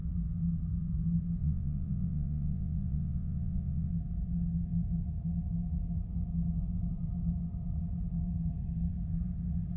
Montluel, old cemetery
microphones in a watering can.
PCM-M10, SP-TFB-2, random position.